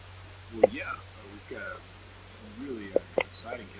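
Soft, low voices speaking, too quiet to make out, broken by three sharp clicks: one about a second in and two close together near the end. A steady low hum runs underneath.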